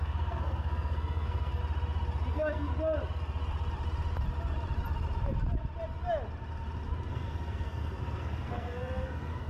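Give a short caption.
Street ambience: a steady low engine rumble, as of a vehicle idling, under scattered distant voices.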